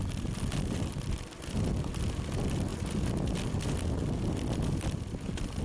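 Wind buffeting the microphone of a camera riding on a bicycle, a steady low rumble that dips briefly about one and a half seconds in, with a few sharp clicks near the end.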